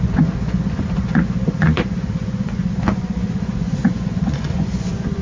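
A towel rustling and being handled on a massage bed, several short rustles and soft knocks, the sharpest a little past one and a half seconds in, over a steady low hum.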